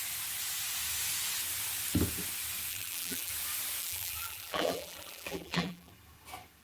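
Diced carrots and curry leaves sizzling in hot oil in a frying pan, with a few sharp knocks against the pan. About five and a half seconds in, a glass lid is set on the pan with a clack and the sizzle drops away.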